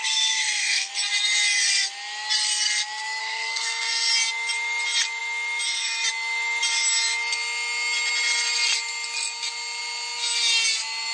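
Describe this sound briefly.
Dremel rotary tool running at a steady high whine while its bit grinds and deburrs the inside of a slotted aluminum tube.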